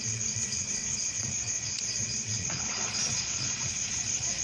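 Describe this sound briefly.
A steady chorus of crickets trilling, with a few faint clicks of hands handling bait and hook.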